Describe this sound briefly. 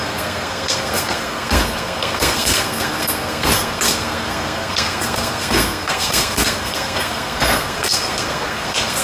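Gloved punches and kicks landing on a hanging Everlast heavy bag in a steady rhythm.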